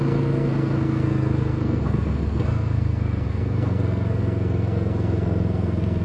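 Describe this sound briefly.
Yamaha YZF-R3's parallel-twin engine running through an Akrapovič full-system exhaust, heard from the rider's seat.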